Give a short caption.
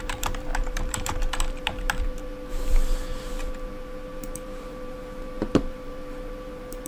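Typing on a computer keyboard.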